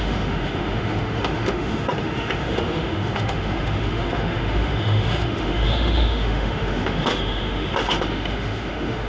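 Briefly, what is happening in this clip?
Clicks and knocks of plastic printer parts, the Epson L3210's scanner unit and housing, being handled and separated by hand.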